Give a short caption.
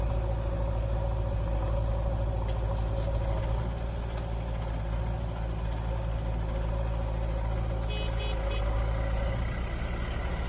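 Diesel engines of a Preet 6049 DI tractor and a JCB 3DX backhoe loader running steadily together as the tractor hauls a loaded trolley through mud, a heavy low rumble.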